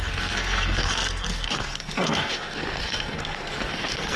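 Crunching and snapping of dry branches and snow underfoot while climbing through a brush pile. Under it an engine idles steadily, then stops about two seconds in.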